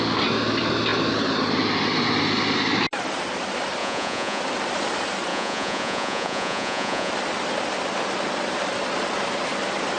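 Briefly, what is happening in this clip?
Diesel engines of a Komatsu excavator and a crawler bulldozer running steadily under load as they shift a large log.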